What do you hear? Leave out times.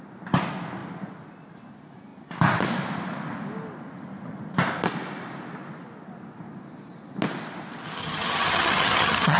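Aerial firework shells bursting in a display.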